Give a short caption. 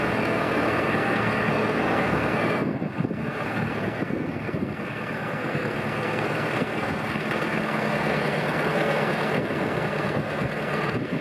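Diesel engine of a 2012 Massey Ferguson 5440 Dyna-4 tractor idling steadily.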